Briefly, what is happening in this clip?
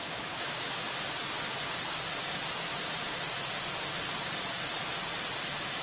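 Steady hiss of static from the eagle nest camera's audio feed, even throughout and strongest in the high treble.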